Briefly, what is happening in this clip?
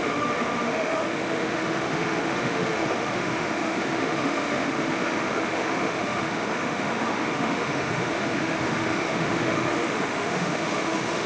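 Twin-screw corn ring snack extrusion line running.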